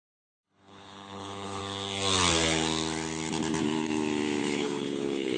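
A motorcycle engine running at speed, growing louder as it comes close and dropping in pitch as it passes about two seconds in, then running on until it cuts off suddenly near the end.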